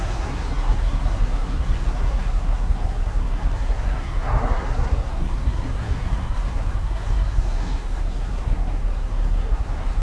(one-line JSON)
{"title": "Dunkerque Port Ouest - DK Port Ouest", "date": "2009-04-15 23:08:00", "description": "Dunkerque Port Ouest. Docks, unloading cargo ships. Zoom H2.", "latitude": "51.02", "longitude": "2.17", "altitude": "2", "timezone": "Europe/Berlin"}